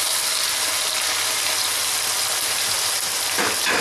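Hot cooking oil, left over from frying sea bass, sizzling steadily in a pan, with two short, louder sounds near the end.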